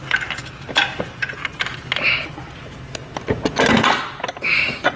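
Scattered metal clicks and knocks, with a cluster of louder clanks about four seconds in and brief scrapes, as the electric drive motor of a Crown walkie pallet jack is worked loose and pulled off its drive unit.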